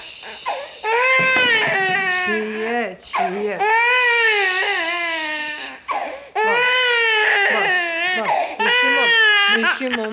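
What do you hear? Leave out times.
A baby crying hard.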